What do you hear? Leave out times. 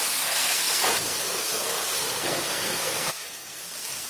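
Pressure washer jet rinsing mud off a pickup truck's body panels.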